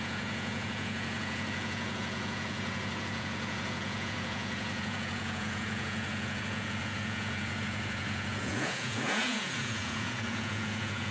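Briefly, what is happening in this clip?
Honda CBR250 MC19 Hurricane's 250cc inline-four running on its freshly tuned and synced Keihin carburetors. It idles steadily.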